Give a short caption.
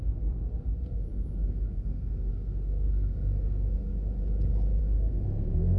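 Low, steady rumble of a car driving slowly through town traffic.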